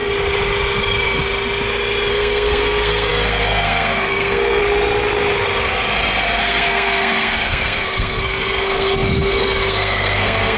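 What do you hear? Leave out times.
Radio-controlled scale MD520 helicopter flying, a steady whine over the rotor noise, mixed with the scale turbine sound played by its onboard Aerosound sound module.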